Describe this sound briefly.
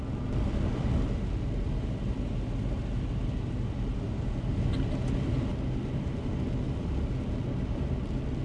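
Steady cabin noise of a car driving on a rain-wet highway.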